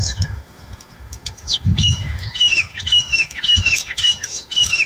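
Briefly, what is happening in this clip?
House sparrows chirping.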